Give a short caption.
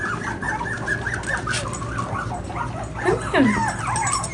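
A litter of young puppies squeaking and whining: many short, high squeals overlapping.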